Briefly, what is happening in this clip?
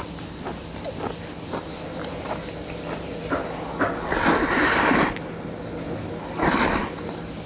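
A man slurping hot jjamppong noodles from a bowl.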